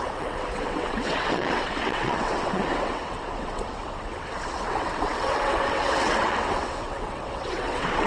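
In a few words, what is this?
waves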